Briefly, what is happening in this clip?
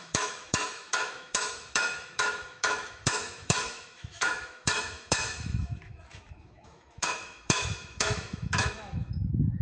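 Hammer blows on the steel tine assembly of a hand tractor's rotary tiller.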